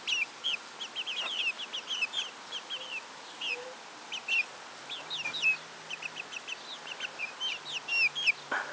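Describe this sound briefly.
Young chickens peeping.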